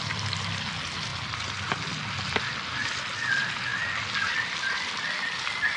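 Floured chicken pieces frying in hot oil in a pot over a wood fire: a steady sizzle, with a few light clicks. From about halfway a warbling whistle runs over it.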